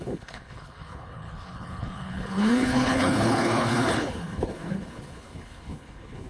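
Snowmobile engine running at high revs as the sled skims across open water. Its pitch climbs and it grows loud about two seconds in as it passes close, then the pitch drops and the sound fades.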